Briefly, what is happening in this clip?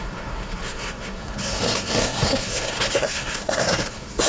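Hard plastic K'nex pieces of a home-built K'nex rifle clicking, scraping and rattling as its trigger mechanism is pressed and worked by hand.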